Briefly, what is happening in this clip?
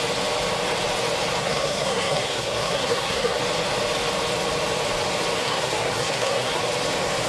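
Steam locomotive standing in steam: a steady hiss mixed with machinery noise.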